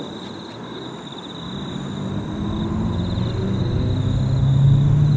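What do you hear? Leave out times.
Diesel-electric locomotive approaching.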